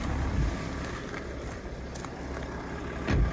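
BMW 325d's N57 straight-six diesel idling steadily, with the driver's door shutting in a single thump about three seconds in.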